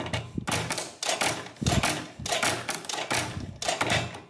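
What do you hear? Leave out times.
Odhner's Arithmometer pinwheel mechanical calculator cranked over and over, a fast run of clicking turns with a heavier thud now and then.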